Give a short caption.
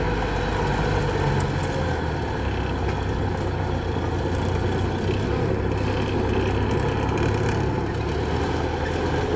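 Mini Komatsu crawler dozer's diesel engine running steadily as the dozer pushes dirt and rock.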